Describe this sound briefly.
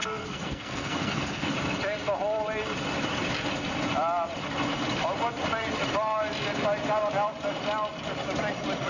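Portable steam engine driving a circular saw bench through a long flat belt, the engine, belt and spinning blade running steadily.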